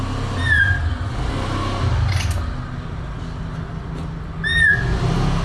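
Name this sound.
monkey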